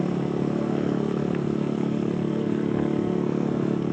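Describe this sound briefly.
Steady engine hum at a constant speed.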